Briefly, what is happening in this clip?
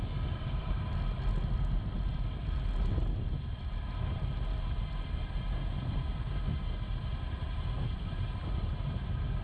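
Wind rushing over the microphone and road noise from a moving bicycle, a steady, loud rumble with a faint steady hum above it.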